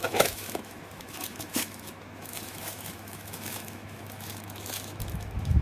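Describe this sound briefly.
Unboxing handling noise: a cardboard box and a clear plastic bag around a toy being handled.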